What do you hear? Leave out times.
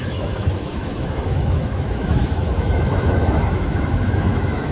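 Boeing 737-800 jet engines during landing: a steady, loud roar that grows louder as the airliner touches down and rolls out on the runway.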